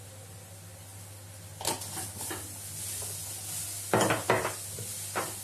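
Stainless steel spice canisters being handled and set down on a granite countertop: a run of metal clinks and knocks starting about one and a half seconds in, the loudest cluster about halfway through. A steady low hum runs under it.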